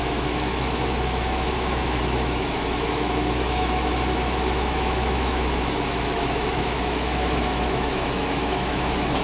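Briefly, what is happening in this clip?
Diesel railcars of the Nagara 300 and 500 types idling steadily while being coupled.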